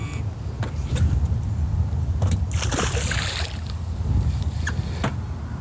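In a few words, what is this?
splash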